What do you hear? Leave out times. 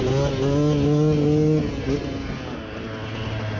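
Dirt bike engine accelerating up through the gears: the pitch climbs, drops back at each upshift and climbs again. This happens in two runs.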